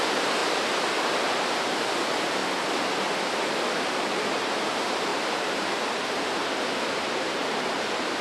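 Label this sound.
river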